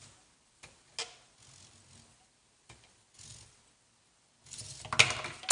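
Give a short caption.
Tiny geared motor of a 1:87 scale micro RC crawler truck whirring in short bursts as it drives over wood, with light clicks.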